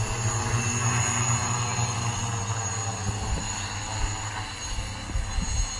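A steady mechanical hum made of several pitched tones, fading gradually, with a thin high steady buzz above it. Short low thumps come in the second half.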